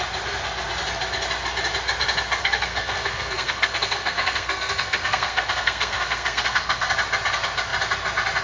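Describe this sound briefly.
A 15-inch gauge riding train running steadily along its track, heard from on board: an even mix of wheels on rail and locomotive running noise.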